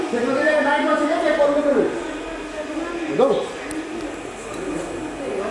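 People's voices talking and calling out, with a short spoken exclamation about three seconds in.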